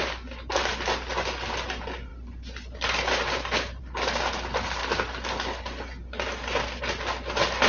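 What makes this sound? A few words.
plastic bag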